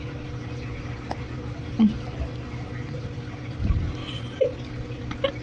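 A baby being spoon-fed, making a few brief small vocal sounds over a faint steady hum. The loudest is a short sharp squeak about four seconds in.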